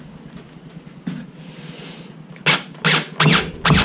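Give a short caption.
Cordless drill with a screwdriver bit driving a long screw into a 2x4, run in short bursts of the trigger.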